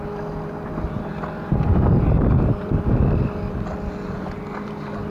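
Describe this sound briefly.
A boat's outboard motor idling steadily.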